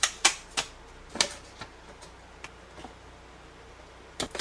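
Hand tools prying and cutting at the plastic case and insulation of a 12V LiFePO4 battery: scattered sharp clicks and short scrapes, with a quick run of them near the end.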